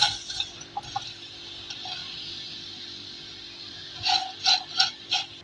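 Diced zucchini tipped from a steel bowl into a hot nonstick pot of browned orzo, landing with a clatter and then sizzling faintly and steadily. About four seconds in, a spatula knocks and scrapes against the pot four or five times.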